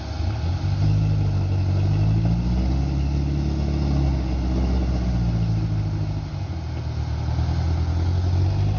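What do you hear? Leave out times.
Komatsu hydraulic excavator's diesel engine running steadily while it digs.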